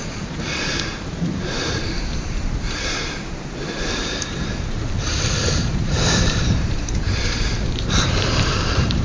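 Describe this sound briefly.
Bicycle being ridden over asphalt, with a steady low rumble of wind and tyres.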